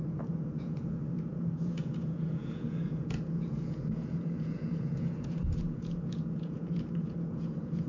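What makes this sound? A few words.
screwdriver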